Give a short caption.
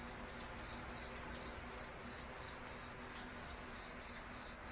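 A cricket chirping steadily.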